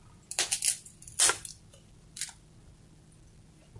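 Snow crab leg shells cracking and snapping in the hands: a cluster of sharp cracks over the first second and a half, a faint one in the middle, and another near the end. The shells are not snapping cleanly.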